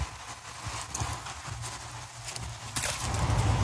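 Soft, irregular knocks of footsteps on grass and a phone being handled as it is carried, with a sharper click about three seconds in, followed by a low rumble that rises toward the end.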